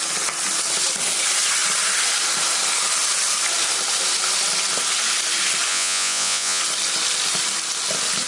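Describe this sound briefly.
Fish frying in hot oil in a pan.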